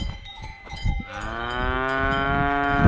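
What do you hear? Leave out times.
Cowbells ringing on cattle, with two long moos from a cow.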